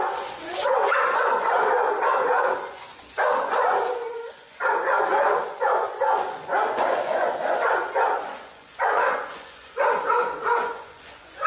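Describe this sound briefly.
Dog barking and yelping over and over in quick bursts, worked up by the hose spraying into its kennel run.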